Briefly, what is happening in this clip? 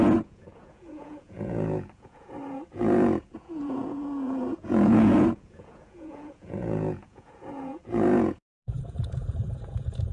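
A large animal calling a dozen or so times: loud, roar-like cries with pitch that rises and falls, some short, one drawn out.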